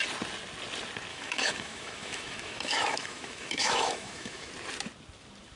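Spatula scraping and stirring prawns and banana flower in a black iron wok, over a frying sizzle, with a sharp scrape roughly every second. The stirring stops about four and a half seconds in.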